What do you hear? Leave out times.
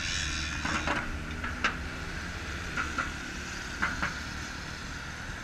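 Bicycle riding noise picked up by a bike-mounted GoPro Hero 3.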